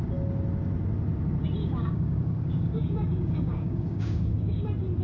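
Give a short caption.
City bus running along a street, heard from inside the cabin: a steady low engine and road rumble that swells and eases slightly with speed.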